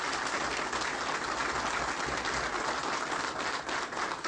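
Audience applauding: many people clapping at once in a steady, dense patter.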